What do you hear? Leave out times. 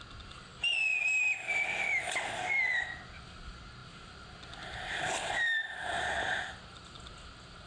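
Screaming cowbell firework (a whistling screamer fitted with a small horn) whistling shrilly in three uneven bursts with breaks between, the pitch falling in each. The whistle element is malfunctioning, 'kind of broke'.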